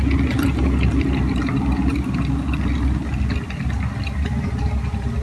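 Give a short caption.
OO gauge model pannier tank locomotive hauling goods wagons along the track: a steady low motor and wheel rumble with many small clicks from the wheels over the rail joints, easing off as the train moves away.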